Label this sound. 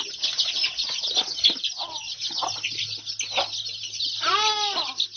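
chick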